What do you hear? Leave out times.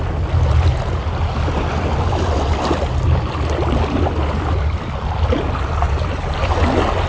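Small waves lapping and gurgling against a rock seawall, over a steady low rumble.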